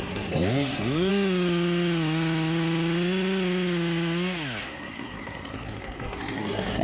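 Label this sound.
chainsaw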